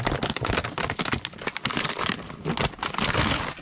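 Clear plastic vacuum-seal bag crinkling and crackling irregularly as a 3D-printer filament spool is worked out of it.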